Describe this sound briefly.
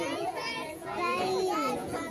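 Many children talking at once: a continuous babble of overlapping young voices.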